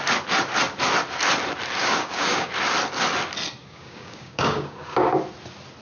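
Wool being carded by hand between two wooden hand cards: quick, even brushing strokes, about three a second, that stop about three and a half seconds in. Two brief scrapes follow, half a second apart.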